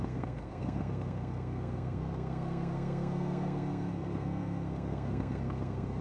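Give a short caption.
KTM 1290 Super Duke R's V-twin engine, heard from the rider's seat, revving up and dropping back again and again as the bike accelerates and slows through a string of bends.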